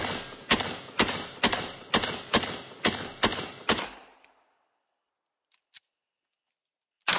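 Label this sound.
gunshot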